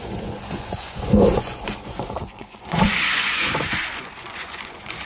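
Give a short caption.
Knocks and handling sounds of things being set down on a wooden table.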